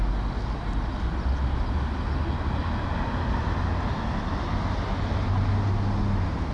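Steady low rumble of distant city traffic, with a couple of faint clicks near the end.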